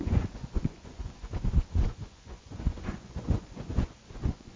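Whiteboard eraser wiping a whiteboard clean in quick, irregular strokes, about two to three a second, each a soft rubbing swish with a dull thump.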